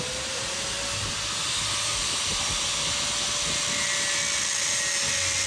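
Angle grinder starting up with a quickly rising whine, then running steadily at speed as its disc cuts into a metal engine part, with a loud hiss of grinding.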